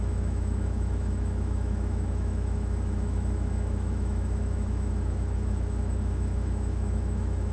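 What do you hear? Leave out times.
Steady low hum with a thin high-pitched whine over faint hiss, unchanging throughout.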